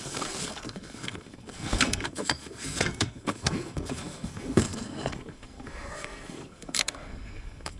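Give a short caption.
Irregular knocks, rustles and clicks of fishing gear being handled in an inflatable boat.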